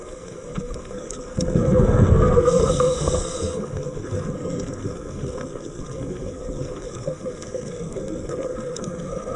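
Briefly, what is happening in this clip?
Underwater sound on a scuba dive.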